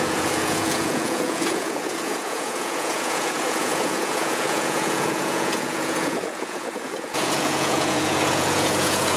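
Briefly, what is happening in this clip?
Ursus C-360 3P tractor's Perkins three-cylinder diesel running steadily under load while pulling a seed drill. The tone shifts abruptly several times.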